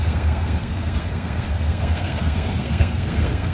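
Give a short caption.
Covered hopper cars of a long freight train rolling past close by: a steady low rumble of steel wheels on rail, with frequent short clicks and knocks as the cars go by.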